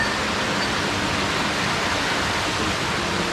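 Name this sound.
stream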